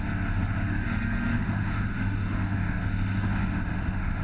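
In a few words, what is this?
snowmobile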